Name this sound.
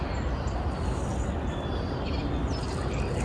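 bird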